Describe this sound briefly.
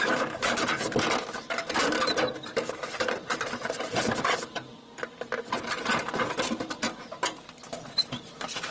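Steel floor patch panel being worked into place on a 1966 Ford F100's cab floor: sheet metal scraping, rubbing and rattling against sheet metal in irregular spells.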